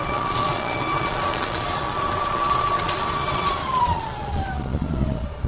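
WORX corded electric leaf blower/vacuum running with a steady high whine, then switched off about three and a half seconds in, its motor winding down with the whine falling steadily in pitch. Low rumbling handling noise follows as the machine is lifted.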